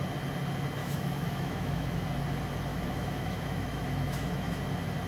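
Steady low hum and hiss from running room equipment, which is normally switched off for recording.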